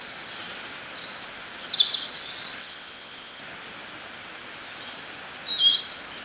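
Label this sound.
bird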